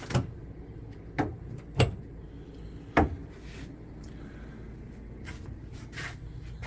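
Wooden louvered cabinet doors being handled and swung open, giving a series of short sharp knocks and clicks, the loudest about three seconds in, then a few fainter ones.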